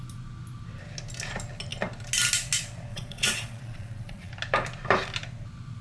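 A metal spoon clinking against a small dish and the glass olive-oil bottle being handled: a handful of short, scattered clinks and clatters from about a second in until near the end.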